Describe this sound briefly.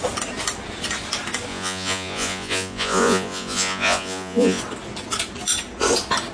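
Eating sounds at a table: metal spoons clinking against glass cups and chopsticks tapping a plate in many small clicks, with several short slurps of soup and chewing.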